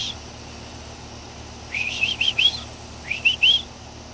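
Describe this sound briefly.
Nine-week-old Barbu d'Uccle bantam chicken peeping: a series of short, rising chirps, some in close pairs, over a steady low hum.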